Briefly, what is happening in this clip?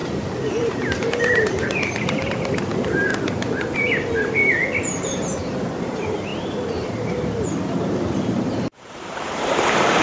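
Ambient birdsong: small birds chirping while doves coo.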